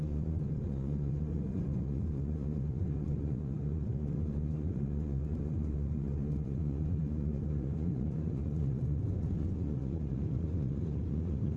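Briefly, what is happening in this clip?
Airbus A319-100 jet engines running at takeoff thrust, heard from inside the cabin as a loud, steady low rush during the takeoff run.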